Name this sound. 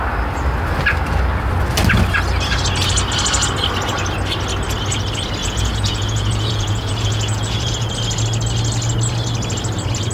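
robin nestlings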